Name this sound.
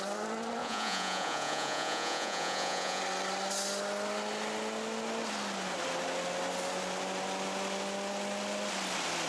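car engine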